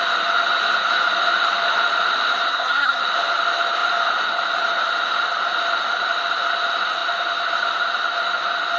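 Motorcycle cruising at steady speed: a constant rush of wind and road noise with the engine's steady drone underneath, heard through a bike-mounted camera.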